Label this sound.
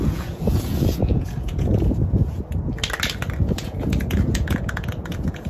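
spray can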